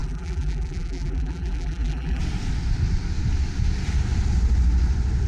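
Road traffic on a wet road, with a car's tyres hissing past about three and a half seconds in. Wind buffets the microphone with a low, uneven rumble that grows stronger in the second half.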